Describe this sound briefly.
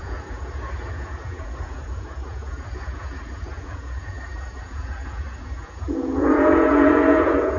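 Nickel Plate 765, a 2-8-4 Berkshire steam locomotive, as a low, steady rumble.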